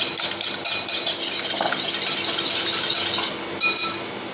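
An egg being beaten in a glass bowl, the utensil clicking against the glass in a quick even rhythm of about five strokes a second. The beating fades out about three and a half seconds in, followed by two separate taps.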